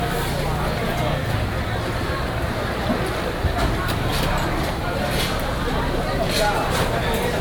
埔里魚市場, Puli Township - night market
night market, Many people are dining
Puli Township, Nantou County, Taiwan, 12 November 2016